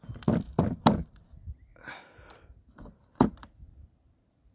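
Several sharp clicks and knocks of metal parts being handled on an opened lawn tractor starter motor. The loudest come about a second in and about three and a half seconds in, with a brief rustle in between.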